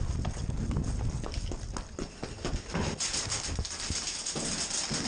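Quick footsteps on concrete with the knocks and clatter of carried gear, irregular and fast, over wind rumble on the microphone; brighter and busier clicking from about halfway in.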